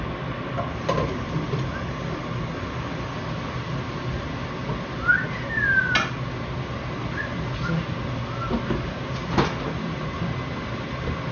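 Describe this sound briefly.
Stovetop cooking: a steady hiss and faint hum, with a few sharp clinks of a utensil against a pan.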